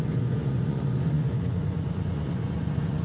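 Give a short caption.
Mercedes-Benz Citaro Facelift city bus heard from inside the passenger cabin while driving: steady engine and drivetrain hum with road noise.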